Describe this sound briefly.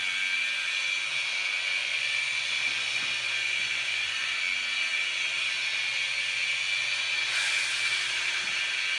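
Handheld electric angle polisher running with a diamond honing pad on a stone countertop: a steady high whine over the pad's scrubbing on the stone.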